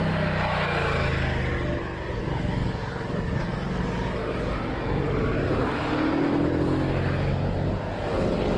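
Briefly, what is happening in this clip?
Motor vehicles passing.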